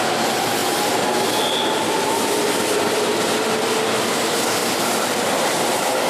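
Keihan 13000 series electric train moving along the platform, its wheels running on the rails with a steady rumble. Its traction motors give a whine that rises slowly in pitch as the train picks up speed.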